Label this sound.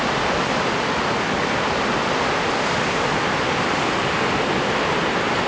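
ocean waves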